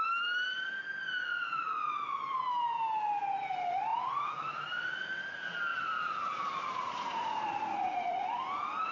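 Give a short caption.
Vehicle engine and street noise.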